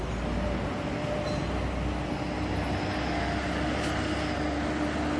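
Steady low engine rumble of a heavy vehicle, with a steady humming tone joining about halfway through.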